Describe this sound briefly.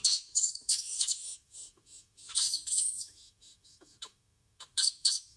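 Baby macaque squeaking in quick high-pitched series, in several bouts.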